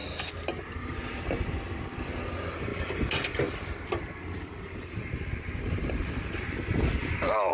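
Tractor engine idling steadily, with a few sharp knocks and scrapes from boots and hands on the steps as someone climbs into the cab; the loudest knock comes a little under three seconds in.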